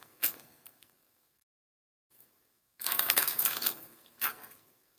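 A short click, then about a second of crinkly, crunching rustle and a brief rustle after it: close handling noise.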